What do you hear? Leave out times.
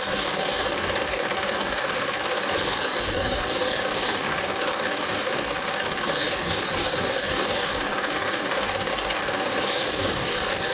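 A home-movie film projector running: a steady mechanical clatter and whirr.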